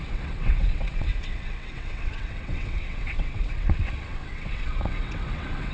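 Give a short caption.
Wind buffeting a helmet-mounted camera's microphone as a BMX bike rolls along a dirt track, with a steady low rumble and tyre hiss, and a few sharp knocks from the bike over bumps.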